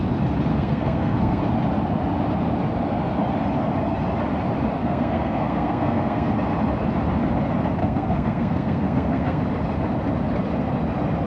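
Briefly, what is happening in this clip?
Freight train cars rolling past on jointed rail, a steady clickety-clack of wheels over the rails.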